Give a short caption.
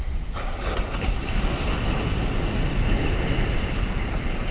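Rough, storm-driven surf breaking and foaming around the camera at water level.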